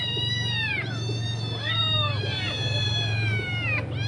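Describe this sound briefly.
A litter of five kittens meowing nonstop, many short high-pitched calls overlapping one another. These are hungry kittens crying for their mother to come back and feed them.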